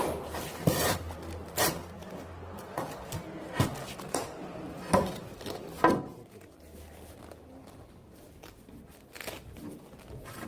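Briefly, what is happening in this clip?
A wooden board being handled by hand: a series of irregular sharp knocks and some rubbing.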